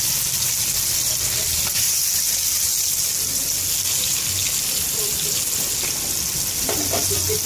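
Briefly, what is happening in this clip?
Chicken skin deep-frying in a wok of hot oil, sizzling steadily.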